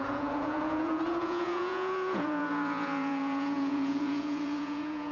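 Lamborghini Huracán EVO Spyder's 5.2-litre V10 accelerating, the revs climbing steadily until a quick upshift about two seconds in drops the pitch sharply. It then pulls on at nearly steady revs in the next gear.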